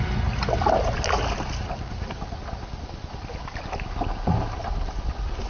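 Canoe moving through calm water, with a few soft paddle splashes and water along the hull, over a low wind rumble on the microphone.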